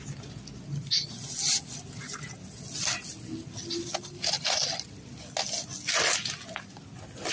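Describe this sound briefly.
Hands working potting soil around a potted plant: irregular soft rustles and crackles.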